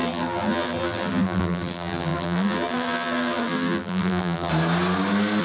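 Demolition-derby pickup truck engines revving hard as the trucks push against each other, the pitch sagging twice under load and climbing again.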